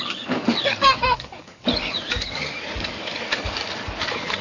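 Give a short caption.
Battery-powered Power Wheels Jeep Wrangler ride-on toy driving.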